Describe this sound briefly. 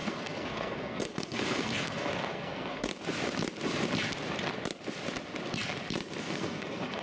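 Aerial fireworks display.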